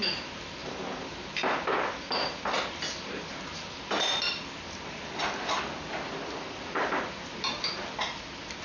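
Eating utensils clinking and tapping against tableware bowls and plates during a meal, in irregular clinks, some with a brief ringing.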